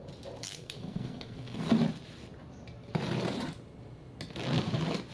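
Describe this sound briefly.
Bubble wrap around a cardboard box being slit open with a utility knife, the plastic crackling and rustling in about three spells.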